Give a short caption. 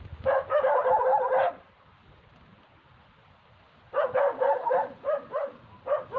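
Two rapid runs of loud animal calls, each call a short pitched yelp.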